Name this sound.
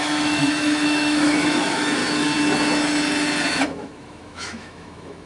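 drill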